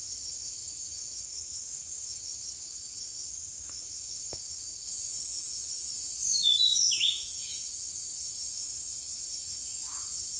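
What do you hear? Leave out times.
Steady, high-pitched insect chorus, with a bird calling in three short bouts of quick falling chirps.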